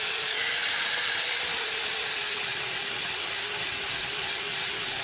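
Angle grinder fitted with a sanding disc running at speed, sanding a small wooden block: a steady high whine that wavers slightly in pitch as the load changes, over a rough sanding hiss.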